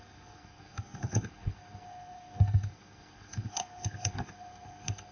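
Computer keyboard typing: scattered key clicks in short runs with gaps between.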